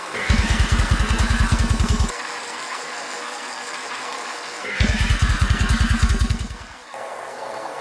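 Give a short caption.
Homemade milling machine running steadily.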